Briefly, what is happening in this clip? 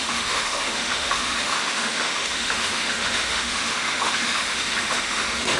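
Pieces of red snapper shallow-frying in hot oil in a wok: a steady crackling sizzle as the fish browns.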